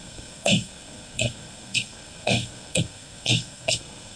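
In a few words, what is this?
computer mouse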